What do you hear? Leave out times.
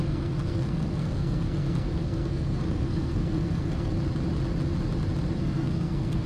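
Steady cabin noise of a Boeing 767-300ER with its General Electric CF6 turbofans at climb power after takeoff. The engines and rushing airflow make an even, unbroken noise with a low hum running through it.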